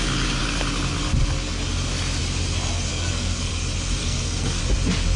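An engine idling steadily with a low, even hum. A single thump sounds about a second in.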